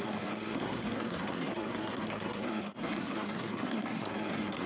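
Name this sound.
lawn tractor engine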